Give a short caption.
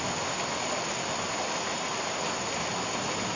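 Steady rain pouring onto leafy garden plants and the ground, with streams of water running off the foliage.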